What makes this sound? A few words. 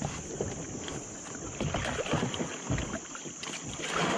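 kayak paddle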